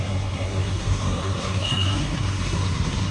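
Street traffic noise: a steady drone of vehicle engines, with a short high-pitched beep about one and a half seconds in.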